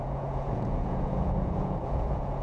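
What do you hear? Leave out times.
Semi truck's diesel engine running at highway speed over road noise.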